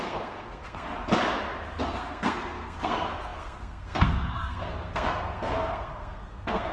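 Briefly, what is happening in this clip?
A padel rally: the ball is struck with solid padel rackets and bounces on the court.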